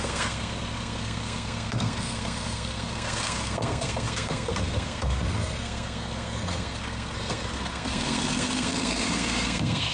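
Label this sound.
garbage truck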